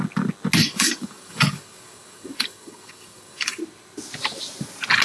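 About half a dozen sharp clicks and light knocks at uneven intervals, from someone working a computer at a desk. A faint hiss comes in near the end.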